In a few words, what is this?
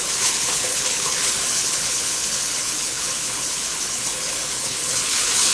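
cooking pot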